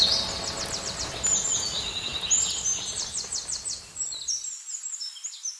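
Small birds chirping, with many short, high-pitched calls and quick trills overlapping, over a low background hiss that cuts out about two-thirds of the way through. The calls fade away near the end.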